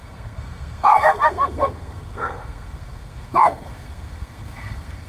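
Shih Tzu barking: a quick string of about five short barks a little over half a second in, one softer bark, then a single loud bark a second or so later.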